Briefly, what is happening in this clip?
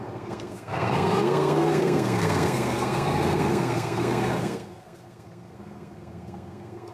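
Modified Jeep Wrangler's engine running low.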